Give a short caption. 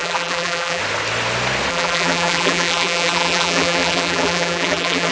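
Land Rover Discovery turbodiesel engine revving up and down under load, over a loud rushing noise of tyres in mud.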